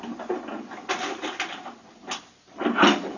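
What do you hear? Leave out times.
Paper dust bag being fitted inside a shop vacuum's polyamide tank and the tank being handled: irregular plastic knocks, rustling and scraping.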